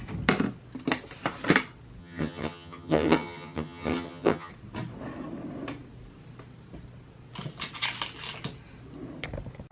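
Makeup tools and small objects being handled and set down on a desk: irregular clicks, taps and light clatters, with some rustling near the end.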